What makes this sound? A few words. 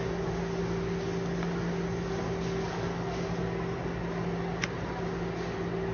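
machine hum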